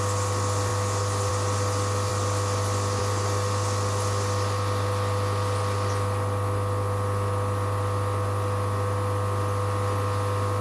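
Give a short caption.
Steady hum of an aquarium air pump driving sponge filters: a low, even buzz with a few steady higher tones over it.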